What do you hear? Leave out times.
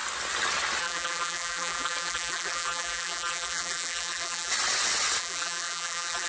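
Pandan-leaf-wrapped chicken pieces sizzling in hot oil in a stainless wok.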